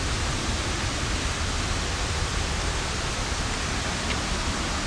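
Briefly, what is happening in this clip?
Waterfall and river cascade: a steady rush of falling water.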